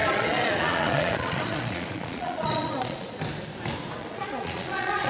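Basketball dribbled on a hardwood gym floor, with sneakers squeaking in short high squeals as players run the court. Voices shout and call out in the hall's echo.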